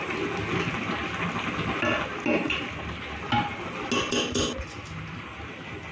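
A metal utensil knocking sharply against the rim of an aluminium pressure cooker as par-boiled rice is layered in: three knocks, a single one, then three more in quick succession.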